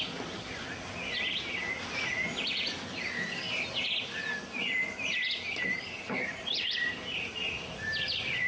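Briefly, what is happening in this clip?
Songbirds calling.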